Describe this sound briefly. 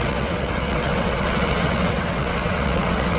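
John Deere 7290R tractor running steadily under load, driving a Stade corn mill that is grinding corn cob mix. A continuous low engine hum with dense grinding noise over it.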